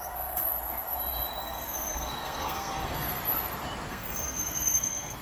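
Passenger train cars rolling slowly past on jointed track, a steady rumble of wheels on rail, with a few brief, faint high-pitched wheel squeals.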